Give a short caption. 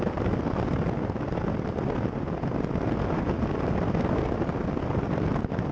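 Steady wind noise buffeting a microphone mounted on the outside of a car driving at road speed, mixed with tyre noise on the asphalt; even and unbroken throughout.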